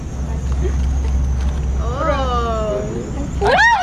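People's voices in wordless exclamations: a drawn-out falling "aww"-like call about halfway through and a louder rising-and-falling cry near the end. Under them runs a low steady rumble that stops shortly before the cry.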